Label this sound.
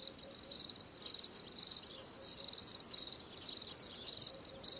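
insect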